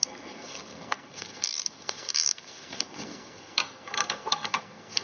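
Metal hand tools at work: a long-handled ratchet wrench and socket clicking and clinking on a bolt of a power steering pump, with short scrapes between. The clicks come in a quick run about three and a half to four and a half seconds in.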